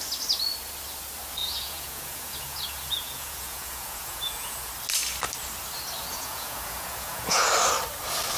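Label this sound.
air rifle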